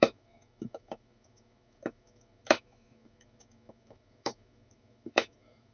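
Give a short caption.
Irregular small clicks and taps of iPhone 16e parts being pressed and snapped into the phone's frame by hand during reassembly, with a few sharper snaps among them.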